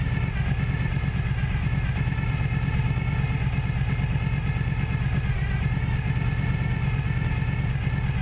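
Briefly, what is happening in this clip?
Low-compression Chevrolet Gen V 454 big-block V8 on a run stand running steadily through open headers, loud and unmuffled.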